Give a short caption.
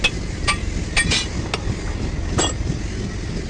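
Hammer blows on a steel drift set in the pivot bore of a heavy truck's cast bell-crank lever.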